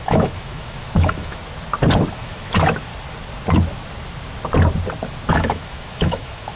Stabulankiai., Lithuania, in the boat